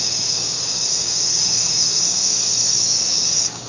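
A person breathing out slowly through the teeth with a long, steady hissing "sss", as in a guided lung-breathing exercise. The hiss stops abruptly near the end.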